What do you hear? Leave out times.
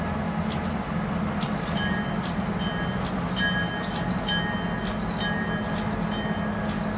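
A steady low droning rumble.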